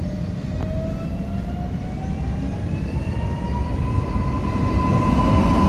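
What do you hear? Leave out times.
Newag Impuls 36WEa electric multiple unit running along the platform.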